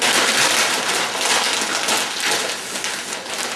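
Plain packing paper rustling and crinkling as two sheets are folded by hand around a glass decanter, a run of quick crackles that is busiest in the first half and softer toward the end.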